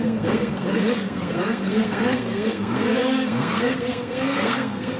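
Several racing snowmobile engines revving at once, their pitch rising and falling over and over as the throttles are blipped.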